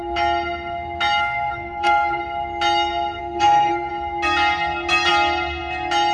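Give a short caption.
A peal of several church bells ringing together, strike after strike with long ringing decays.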